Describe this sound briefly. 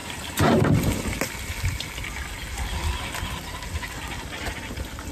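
Bacon sizzling in a frying pan, with metal tongs clicking against the pan now and then.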